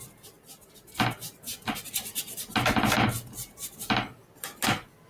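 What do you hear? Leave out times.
A paintbrush loaded with oil paint being scrubbed back and forth across canvas: short scratchy rubbing strokes in two spells.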